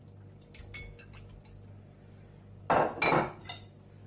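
Raw chicken pieces dropped into a glass bowl of yogurt marinade, giving a short two-part clatter about three seconds in, with a few faint knocks against the bowl before it.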